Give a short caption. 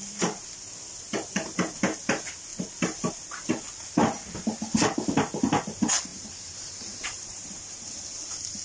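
Meat grilling over an open wood fire.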